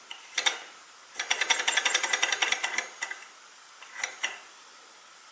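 Alcohol-burner-heated model Stirling engine ticking rapidly as its flywheel turns, about ten clicks a second for two seconds, then two lone clicks. Its piston and linkage are poorly held, and the speed is unsteady.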